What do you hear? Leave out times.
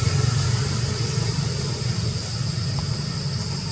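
Steady high-pitched insect drone over a low rumble, in forest outdoors.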